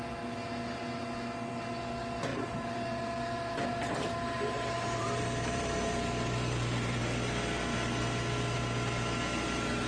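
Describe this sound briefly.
Seavey back-knife wood lathe running.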